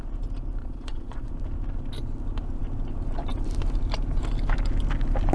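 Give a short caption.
Close-miked eating of spaghetti in marinara sauce: noodles slurped in and chewed, with many small wet mouth clicks, over a steady low hum.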